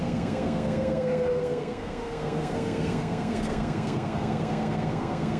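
Interior of a moving MAN NG363F articulated city bus: steady engine and drivetrain hum under road rumble, with a whine that falls slightly in pitch around one and a half seconds in, where the level dips briefly.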